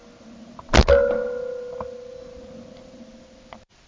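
A shotgun shot about a second in, the second shot of a double-trap pair, heard from a camera mounted on the gun's barrel. It is followed by a ringing tone that fades over about three seconds, and two faint clicks near the end.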